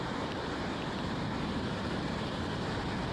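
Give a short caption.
Sea surf washing in and breaking against a rocky shoreline ledge.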